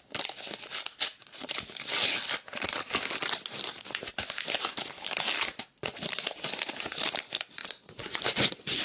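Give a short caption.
Plastic wrapper of a pack of Pokémon trading cards being torn open and crinkled by hand, a dense run of irregular crackling and tearing.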